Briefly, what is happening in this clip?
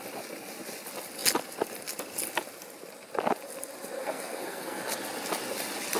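1/8-scale RC Land Rover Defender crawler driving over a forest trail: its electric motor and drivetrain running as the tyres crunch over pine needles, twigs and stones, with sharp clicks and cracks here and there.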